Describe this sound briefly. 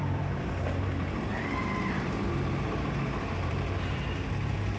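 City street traffic: a vehicle's engine running close by, a steady low rumble that holds at an even level.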